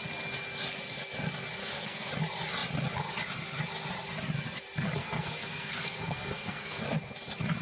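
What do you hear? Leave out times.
Roll n Vac wet/dry vacuum extractor running with a steady motor whine while its hose sucks up thick wet mud, the suction gurgling and slurping unevenly with frequent small knocks of debris.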